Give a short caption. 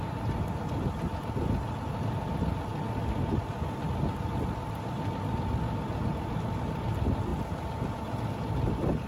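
Tractor engine idling steadily, with a thin, steady high whine running over it.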